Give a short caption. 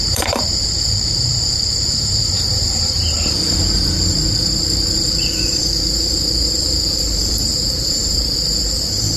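Insects chirring steadily at two high pitches.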